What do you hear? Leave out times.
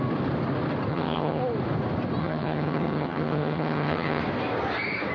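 GCI wooden roller coaster ride heard from a rider's camera on the train: a steady rush of wind and train noise.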